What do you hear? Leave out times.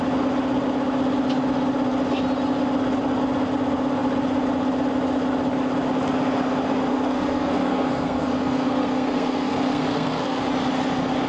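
Steady machine hum with a strong low drone and a few fainter higher tones, broken by a few light clicks.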